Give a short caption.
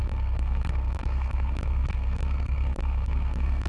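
Snowmobile engine running steadily while riding along a snow trail, heard from the machine itself, with frequent short clicks throughout.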